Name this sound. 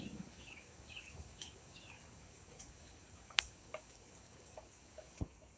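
rain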